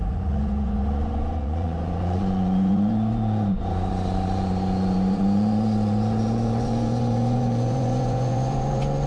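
First-gen Ram's 12-valve Cummins diesel accelerating, heard inside the cab. The engine note climbs, drops sharply as the automatic transmission shifts up about three and a half seconds in, climbs again, and drops at a second upshift near the end. A faint whistle rises slowly above it. The transmission's low line pressure has just been turned up to firm its shifts.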